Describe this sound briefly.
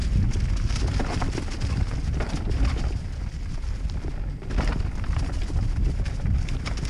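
YT Capra enduro mountain bike descending a rocky, leaf-strewn trail at speed: a steady low rumble of tyres and wind on the microphone, with frequent clicks and knocks of the bike rattling over rocks and roots.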